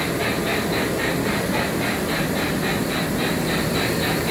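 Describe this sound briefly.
Tyco Sound of Steam box car giving out a rapid, even chug-chug of hissing chuffs over the running clatter of model trains on the track.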